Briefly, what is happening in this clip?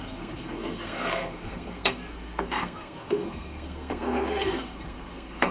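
Whole boiled potatoes being stirred into spice paste in a frying pan over medium heat: a spatula scrapes and knocks against the pan several times over a steady sizzle of oil.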